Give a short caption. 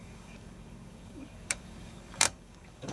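Handling noises aboard a small fishing boat.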